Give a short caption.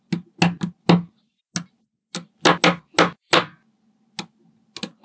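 Magnetic balls clicking and snapping together as rows and blocks of them are joined into walls, in uneven runs of sharp clicks.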